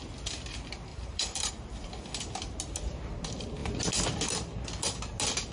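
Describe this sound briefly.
Shock-corded fibreglass tent pole sections clicking and clacking together as the pole is shaken out and its joints snap home.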